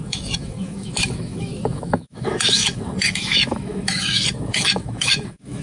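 Diced tomatoes being scraped off a plate into a plastic tub: a run of sharp clicks, knocks and short scrapes as the plate taps the tub's rim and the pieces slide in.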